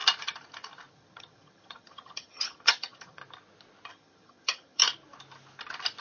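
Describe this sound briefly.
Metal tools and engine parts clinking and clattering on a workbench as a bearing puller is adjusted with a wrench and fitted to a moped engine's crankcase.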